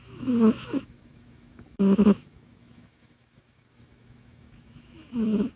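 Sleeping Egyptian Mau cat snoring: three short snores spaced a couple of seconds apart, the first wavering in pitch.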